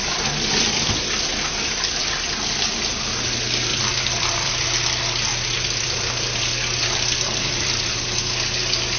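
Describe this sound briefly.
Handheld shower head spraying a steady stream of water over a muddy RC truck and the shower pan, a continuous hiss of running and splashing water.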